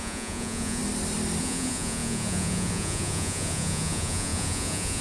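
Busy road traffic: cars and motorcycles running past in a steady, loud wash of engine and tyre noise, with one low engine hum dropping in pitch about two seconds in.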